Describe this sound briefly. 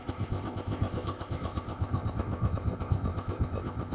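Royal Enfield Classic 500's air-cooled single-cylinder engine idling in neutral with a steady, even thumping beat. The engine is warmed up to operating temperature.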